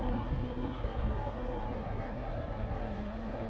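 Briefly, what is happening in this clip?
JR East E231-series 800-subseries motor car with Mitsubishi IGBT VVVF inverter control, heard from inside the car: the inverter and traction motor whine over steady wheel-on-rail rumble. The tones fall slowly in pitch as the train slows.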